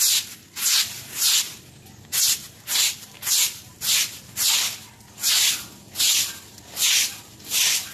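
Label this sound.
broom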